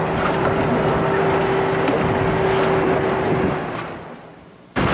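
Steady rushing wind noise on a camcorder microphone, with a low steady hum under it that stops a little past halfway. About four and a half seconds in, the sound cuts abruptly to a different rushing wind noise.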